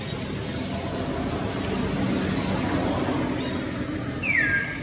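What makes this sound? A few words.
ambient noise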